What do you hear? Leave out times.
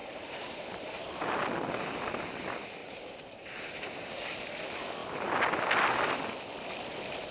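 Wind rushing over a helmet camera's microphone during a ski run, mixed with skis hissing and scraping over spring snow.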